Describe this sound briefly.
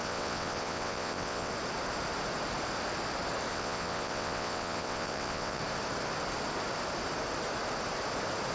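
Steady rush of wind over an HK BFG FPV glider's onboard camera in flight.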